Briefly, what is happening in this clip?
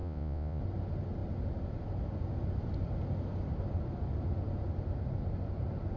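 Pickup truck cruising at highway speed, heard from inside the cab: a steady low engine drone with tyre and road noise.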